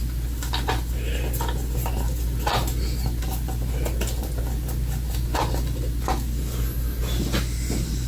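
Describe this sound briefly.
Scattered small clicks and taps of a screwdriver working screws into a projector's plastic housing, with parts being handled.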